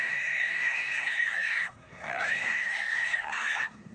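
Wild hog squealing in long, high, steady squeals, one after another with short breaks between, as it is caught and held by the hunting dogs.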